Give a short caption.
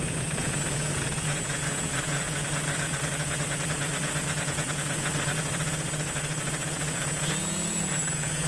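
Multirotor drone's electric motors and propellers buzzing steadily, with a thin high whine above. The motor pitch dips and rises briefly several times.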